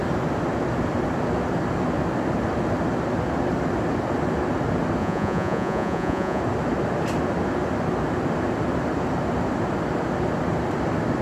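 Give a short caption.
Steady cabin noise inside a Boeing 747-400's upper deck: a dense, even rush with a faint low hum underneath, unchanging throughout.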